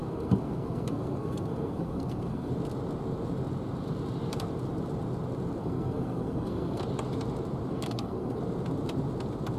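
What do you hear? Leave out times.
Steady in-cabin noise of a Renault Zoé electric car cruising at about 82 km/h on a wet road: tyre noise on the wet surface and rain on the car, with a few short ticks.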